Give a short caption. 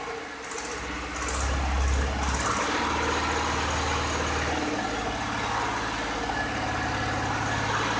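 Small single-cylinder stationary diesel engine coupled to a water pump, running steadily.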